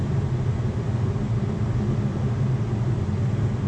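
A steady, loud low machine hum with no change in pitch or level and no distinct tool clicks.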